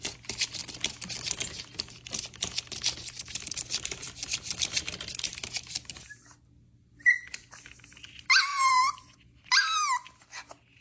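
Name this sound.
dog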